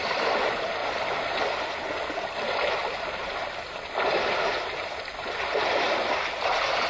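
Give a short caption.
Water splashing and sloshing as African elephants bathe and wallow in a waterhole, coming in uneven surges with quieter stretches in between.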